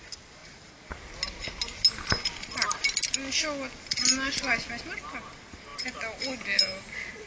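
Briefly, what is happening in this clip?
Metal climbing hardware, carabiners and a descent device, clinking and clicking as it is handled and clipped onto a harness.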